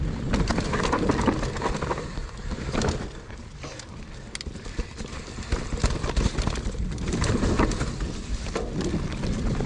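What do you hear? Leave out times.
GT Force Pro mountain bike riding down a dirt singletrack: tyres rolling over dirt and dry leaves, with frequent knocks and rattles from the bike over bumps. Wind buffets the microphone throughout.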